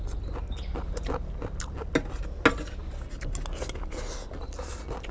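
Metal spoons scraping and clinking against metal serving trays as fried rice is scooped up and eaten, with close-up chewing. There are two sharper clinks a little after the middle.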